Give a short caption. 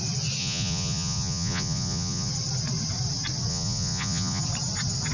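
Steady, high-pitched chorus of insects, crickets or cicadas, with a few faint sharp clicks.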